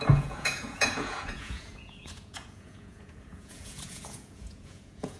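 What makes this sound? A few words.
fork and plate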